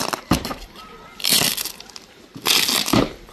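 Three rough crunching strokes about a second apart, two of them ending in a dull thump.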